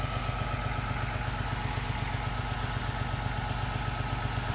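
Tractor diesel engines idling steadily while the forage harvester stands stopped.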